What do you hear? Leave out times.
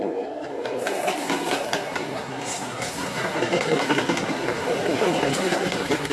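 MBTA commuter train approaching and passing.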